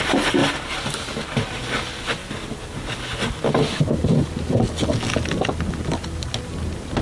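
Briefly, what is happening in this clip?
Pliers and gloved hands working the corroded brass cap of a boat's anti-siphon vented loop: scattered clicks and metal handling.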